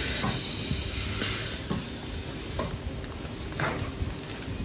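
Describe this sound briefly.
Pneumatic valve-applicator press for coffee bags at work.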